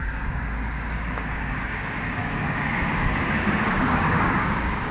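Road traffic: a car passing, its tyre and engine hiss swelling to a peak about halfway through and then easing off, over a low rumble.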